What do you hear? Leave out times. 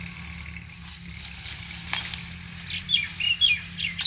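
Turnip plants rustling as their roots are pulled from the soil, with a few short crackles of leaves and stalks.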